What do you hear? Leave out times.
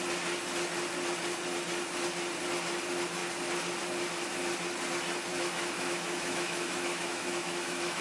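Electric dough mixer running steadily as it works flour and liquid into crumbly noodle dough.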